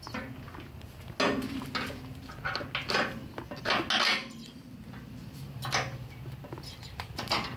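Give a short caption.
Metal clinks and clanks as a shock absorber's top end and its mounting bolt are worked by hand into a steel dual shock mount bracket.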